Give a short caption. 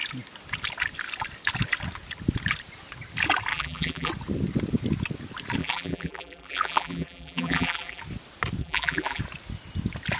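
Bare hands squelching and sloshing through soft, watery mud while digging for clams, in irregular wet squelches and splashes.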